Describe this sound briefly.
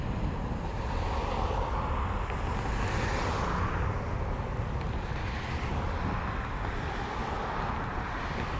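Wind buffeting the microphone over a steady distant roar of a Boeing 747-400's four jet engines on the takeoff roll. A car passes close by.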